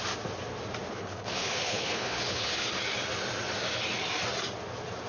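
Cardboard shipping box being handled and opened by hand: a few knocks as it is picked up, a stretch of scraping and tearing in the middle, then two sharp knocks near the end.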